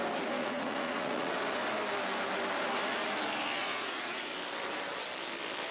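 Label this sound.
motorcycle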